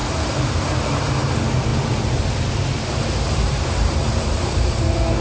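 Water cascading down the sides of a large show fountain, a steady rush, with a low hum underneath.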